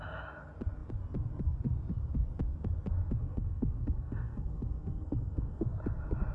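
Low, fast pulsing throb over a steady hum, about four to five beats a second, starting about a second in: a heartbeat-like soundtrack effect.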